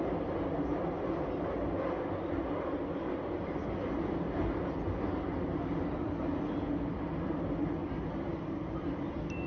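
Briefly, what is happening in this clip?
Metro train running through a tunnel, heard from inside the car as a steady loud rumble of wheels and motors.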